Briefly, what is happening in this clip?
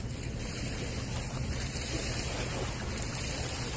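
Steady wind and small waves lapping against a rocky shore: an even low rumble with a high hiss and no distinct events.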